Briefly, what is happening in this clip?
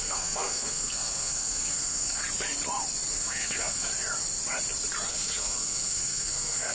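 Steady high-pitched chorus of insects in summer woodland, with scattered short chirps over it.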